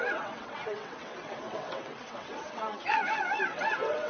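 A dog whining in high, wavering whines: one trails off just after the start and another comes near the end, with people chatting in the background.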